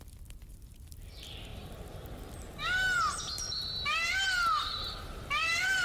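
Peacock calling: three loud, pitched calls a little over a second apart, each rising then falling in pitch.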